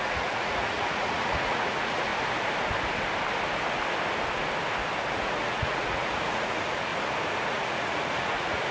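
Steady rushing noise of flowing water, with a few faint low thuds.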